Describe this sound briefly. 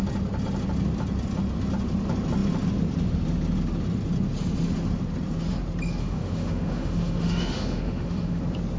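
Mahindra heavy truck's diesel engine running steadily, heard from inside the cab.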